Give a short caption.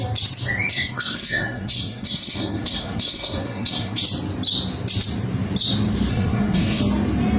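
Male orange-bellied leafbird (cungko) singing: a fast, continuous string of varied short chirps and whistled notes.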